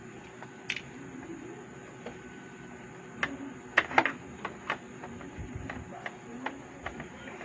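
Scattered small clicks and taps of a screwdriver against the plastic hull and gearbox parts of an RC tank as the gear motor is taken out. There is a quick cluster of sharper clicks about four seconds in, followed by lighter ticks.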